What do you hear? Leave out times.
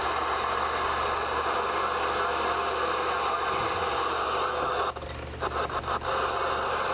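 Cobra 29LTD Classic CB radio hissing steady static from its speaker on receive.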